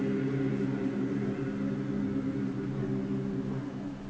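A church choir holding a long final chord of several notes, steady in pitch and slowly fading away near the end.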